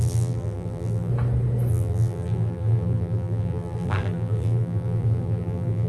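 A steady low hum, like a room fan or appliance, with a few faint soft handling sounds from squishy water-filled stress balls being squeezed in the hand.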